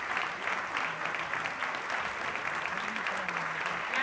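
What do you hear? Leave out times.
Large crowd applauding: a long, steady round of clapping, with a few voices calling out now and then.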